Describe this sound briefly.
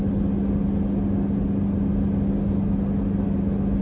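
Semi truck's diesel engine and road noise droning steadily, heard from inside the cab while cruising, with a constant low hum.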